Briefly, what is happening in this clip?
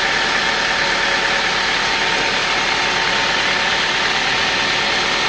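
Band sawmill running steadily, its blade sawing lengthwise through a hardwood log on the rail carriage, a constant machine drone with a hissing cutting noise.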